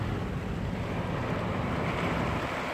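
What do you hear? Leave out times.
A car driving through deep floodwater, heard from inside the cabin: a steady rush of water spraying and sloshing against the car over a low engine and road rumble.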